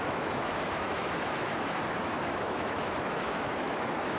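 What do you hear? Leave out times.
Steady wind rush over the microphone of a camera on a moving motorbike, a constant loud roar that covers the engine.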